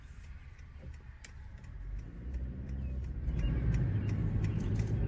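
Car driving, heard from inside the cabin. The engine and road rumble swell and rise in pitch from about halfway through as the car speeds up. Scattered sharp crackles run through it, from fish flies crunching under the tyres on a bug-covered road.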